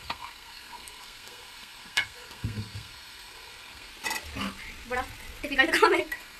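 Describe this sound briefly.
Samosas deep-frying in hot oil in a kadai, a steady sizzle, with a slotted spoon clinking against the pan a few times as they are turned.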